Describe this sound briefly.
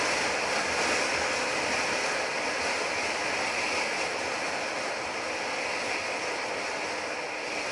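Steady wind rush and road noise from a motorcycle cruising at highway speed, with the engine running underneath.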